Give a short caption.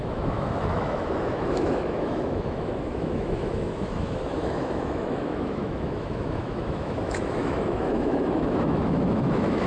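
Sea waves surging and breaking against a rocky shore, with wind buffeting the microphone.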